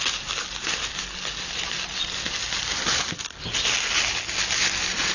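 Layers of clear plastic wrapping crinkling and crackling as they are pulled open by hand, with a short let-up about three seconds in.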